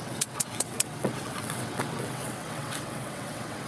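Steady low hum of a vehicle engine running, with four quick, sharp, high-pitched clicks about half a second in.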